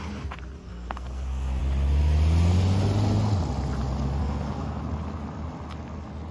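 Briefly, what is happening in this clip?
A car passes close and drives on up a cobblestone street.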